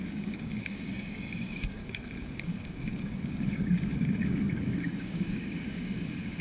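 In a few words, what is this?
underwater bubbles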